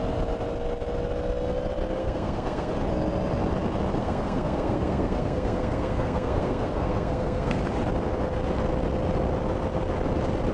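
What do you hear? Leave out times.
Heavy wind rush on the microphone while riding a 2023 Yamaha R1 sport bike at highway speed. Its inline-four engine drones underneath.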